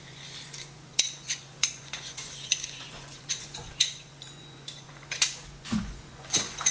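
Hollow metal down-rod sections of a pendant light clinking and rattling against one another as they are handled and pulled apart, a series of sharp metallic ticks with bright ringing, the loudest near the end.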